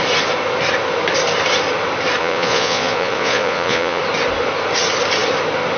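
Flour dough being worked by hand in the bowl or on the board: irregular rubbing, scraping strokes, about one to two a second, over a steady background hum.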